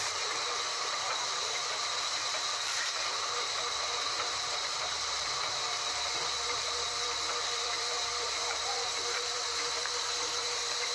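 Large sawmill band saw running and ripping lengthwise through a log: a loud, steady noise with a constant high whine.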